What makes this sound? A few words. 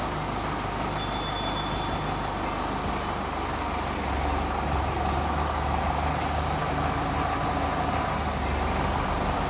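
tractor engine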